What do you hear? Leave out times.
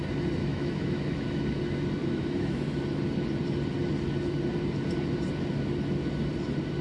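An airliner's jet engines running steadily, heard from inside the passenger cabin.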